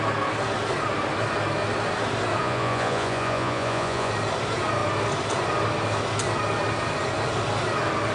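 Steady drone of workshop machinery: electric motor hum with a constant low mains-hum tone and machine noise, with a few light clicks a little past halfway.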